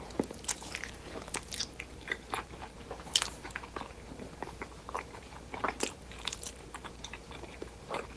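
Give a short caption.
A person biting into and chewing a chicken meatball sub: faint, irregular small clicks and crunches of mouth and bread.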